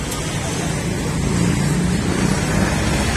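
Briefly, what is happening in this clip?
Street traffic.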